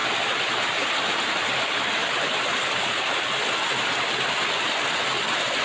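Shallow rocky stream rushing over stones, a steady, even rush of running water.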